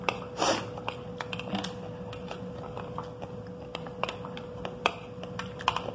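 Eating pomegranate arils: irregular small clicks and crunches from chewing the hard seeds and a metal spoon against a glass plate, over a faint steady hum.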